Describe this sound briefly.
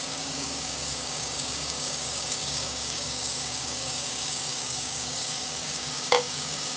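Steady sizzling hiss of groundnut oil heating in a non-stick kadai.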